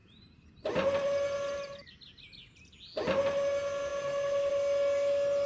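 Small electric motor of a DIY toy tractor whining at a steady high pitch. It rises as it spins up about half a second in, stops after about a second, then starts again and runs on steadily.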